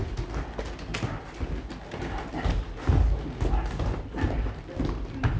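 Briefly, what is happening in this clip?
Two actors grappling in a staged mock fight.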